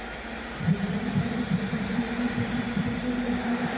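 Stadium crowd noise with vuvuzelas. About half a second in, a steady low horn drone comes in and holds, wavering slightly in pitch.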